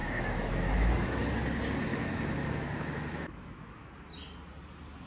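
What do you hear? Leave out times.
A vehicle passing close by.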